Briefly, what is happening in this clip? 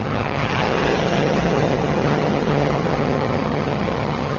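Small sea waves breaking and washing up on a sandy shore.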